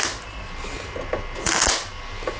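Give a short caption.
MIG welder laying a row of short tack welds on thin steel body panel.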